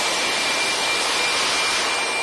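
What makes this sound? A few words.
air blower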